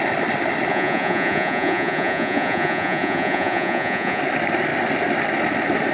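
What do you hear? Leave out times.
Rainwater runoff falling over a small earthen drop in a muddy gully and splashing into a pool below: a steady rushing splash of water.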